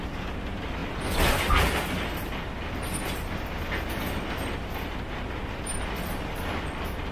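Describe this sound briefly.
Inside a Yangzijiang WG6100NQC4 city bus on the move: its front-mounted NQ160N4 engine and road noise run steadily.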